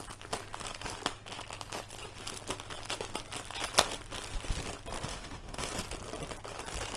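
Clear plastic bag of diamond-painting drill packets being opened and handled: continuous crinkling and crackling of thin plastic, with one sharp crackle about three and a half seconds in.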